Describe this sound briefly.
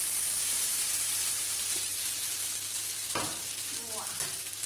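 Paneer tikka skewers (paneer, tomato, onion and capsicum on wooden sticks) sizzling steadily as they fry in butter in a nonstick pan.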